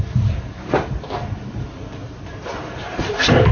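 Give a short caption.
Kick scooter on a concrete driveway during a trick attempt: mostly quiet rolling and light knocks.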